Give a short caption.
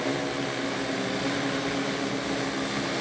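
Large six-rotor agricultural spraying drone with 30-inch propellers in flight, its rotors giving a steady drone whose pitch wavers up and down as the motors adjust.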